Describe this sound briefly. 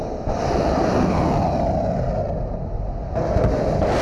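Kalibr cruise missile launching from a warship.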